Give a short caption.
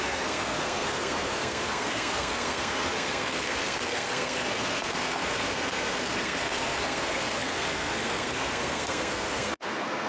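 Water from an indoor water park's splash play structure spraying and pouring down onto a person and the wet concrete floor, a steady rain-like hiss and splatter.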